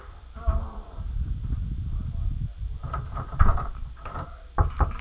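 Handling noise from a hand moving an iPod on a tabletop: rubbing and shuffling with several knocks. The loudest knock comes a little under three and a half seconds in, and a cluster follows near the end.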